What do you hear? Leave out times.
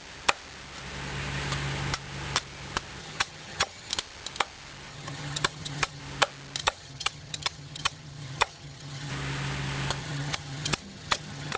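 Fox ST3-F survival knife chopping into a wooden stake to sharpen it to a point.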